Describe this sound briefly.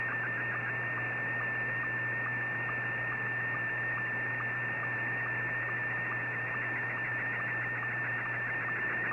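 Slow-scan TV (SSTV) picture transmission heard through a shortwave receiver on 14.230 MHz in single sideband: a continuous tone with a fast, even pulse over radio hiss, the signal a decoder turns into an image line by line.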